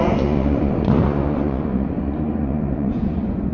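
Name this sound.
room noise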